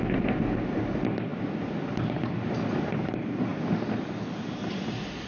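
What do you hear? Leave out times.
Aerial fireworks shells bursting: a low rumble.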